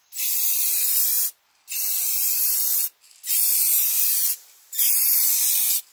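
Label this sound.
spray can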